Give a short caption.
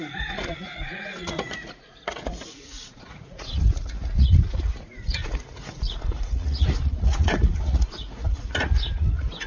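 Digging in dry, stony earth with a long-handled tool: repeated scrapes and knocks.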